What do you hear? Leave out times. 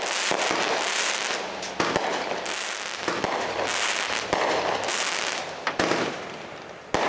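Phantom Fireworks Rain of Fire Premier 500-gram, 36-shot cake firing.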